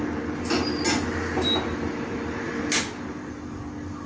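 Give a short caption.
Kitchen clatter of metal utensils: a few sharp clinks and knocks.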